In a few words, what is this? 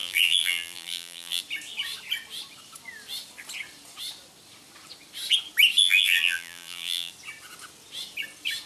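bulbul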